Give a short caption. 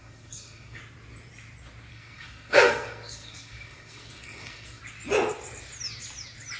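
Small birds chirping in short, scattered calls over a steady low hum.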